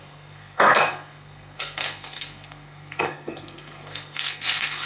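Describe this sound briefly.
A metal spoon clinks and knocks against glass bowls as softened butter is scraped off it.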